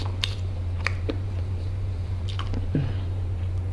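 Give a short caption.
Close-miked eating of hand-fed biryani rice.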